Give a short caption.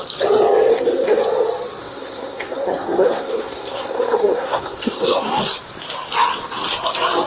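Water from a garden hose spraying and splashing on a car's bodywork, spattering unevenly.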